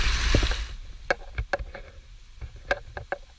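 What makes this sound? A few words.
footsteps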